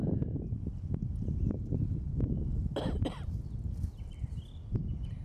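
Strong wind buffeting the microphone with a steady low rumble, with a short harsh burst about three seconds in.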